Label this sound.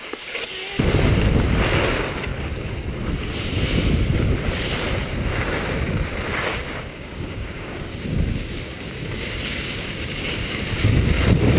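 wind noise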